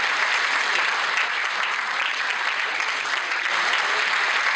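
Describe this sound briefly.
Audience applauding steadily, a dense even clapping from a large crowd.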